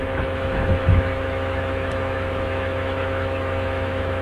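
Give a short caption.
Steady electrical mains hum on the recording, with a few soft bumps as the book is handled.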